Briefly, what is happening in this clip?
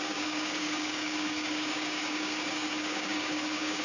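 Parkside bench drill press running at a steady speed with a steady hum.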